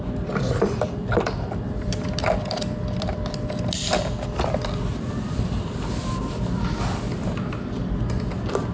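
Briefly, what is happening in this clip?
Small indoor FPV quadcopter: light handling clicks and taps.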